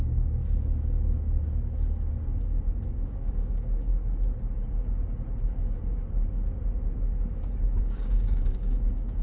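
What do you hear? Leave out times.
Steady road noise of a car being driven, heard from inside the cabin: engine and tyre noise, deep and even throughout.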